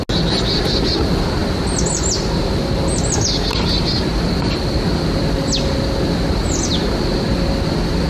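Wild birds calling outdoors: several short, high calls that slide downward, repeated throughout, over a steady high insect hum. There is one sharp click about three and a half seconds in.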